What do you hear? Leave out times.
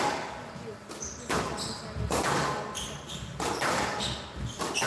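A squash rally in a large hall.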